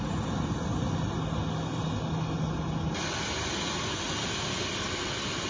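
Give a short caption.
A Boeing 737-800's CFM56-7B turbofan engines running at taxi power, a loud, steady jet noise.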